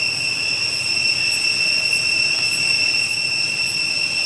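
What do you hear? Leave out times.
Insects droning outdoors: one steady high-pitched whine that never changes pitch or level.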